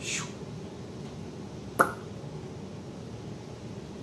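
A plastic cup set down on a plastic tabletop with one sharp click about halfway through, over a steady low background hum. A brief soft rustle of the cups comes just before.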